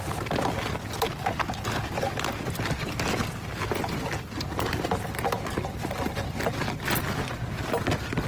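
Irregular light taps, knocks and rustling from a fish trap's netting being handled as fish and crabs are worked out of it, with a few sharper knocks along the way.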